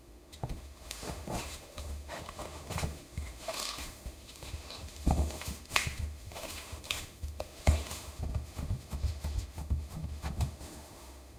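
Hands kneading a soft yeast dough in a glass bowl: irregular squishing and slapping, with dull thuds and knocks as the dough and hands press against the glass. It starts about half a second in.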